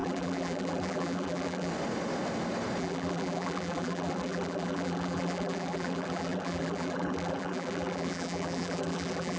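Steady rush of airflow and cabin air noise on the flight deck of a Boeing 737-800 during its descent.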